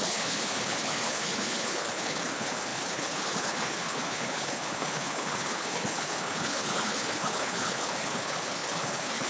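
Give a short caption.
Water of a FlowRider surf ride's pumped sheet wave rushing steadily over the ride surface.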